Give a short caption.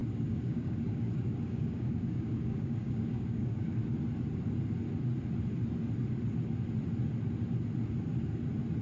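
Steady low drone of an airliner's engines and rushing air, heard inside the passenger cabin.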